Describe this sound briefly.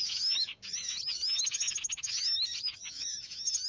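Bird-lure (pikat) track for small wild birds.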